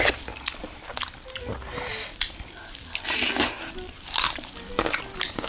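Close-up eating sounds of people taking a rice meal by hand: chewing, with scattered short mouth clicks and smacks at irregular moments.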